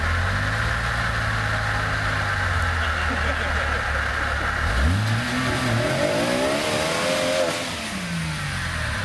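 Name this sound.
jeep engine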